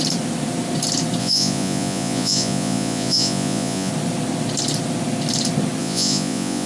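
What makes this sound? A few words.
cricket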